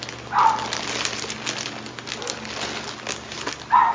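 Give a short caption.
Clear plastic garment bag crinkling and rustling in irregular crackles as it is handled and opened.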